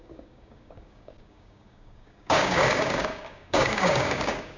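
JTC blender switched on in short pulses, crushing ice in a frappe mix. There is a light click of the lid being pressed on at the start. About two and a half seconds in, the blender runs in two bursts of about a second each with a brief stop between them, and a third burst begins just at the end.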